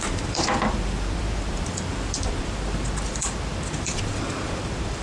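A few light, scattered clicks and taps of small paper pieces being handled and pressed down onto a tag on a craft cutting mat, one tap a little past the middle standing out.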